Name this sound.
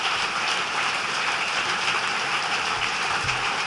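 applause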